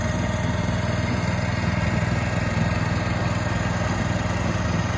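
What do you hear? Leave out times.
Walk-behind reel greens mower's small engine running steadily at an even pitch while mowing.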